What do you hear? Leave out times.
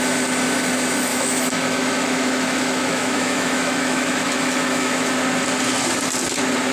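TIG welder humming steadily.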